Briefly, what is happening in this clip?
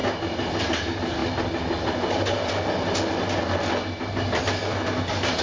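Passenger train coach running along the track, its wheels clicking over rail joints with a steady rolling rumble underneath.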